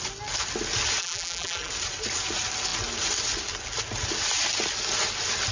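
Thick grass rustling and crackling close up as hands grab, pull and cut bunches of it, a dense hiss with many small snaps.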